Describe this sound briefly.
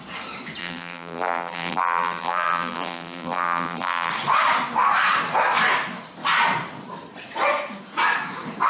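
Small dogs barking and yipping in scattered bursts while they play chase.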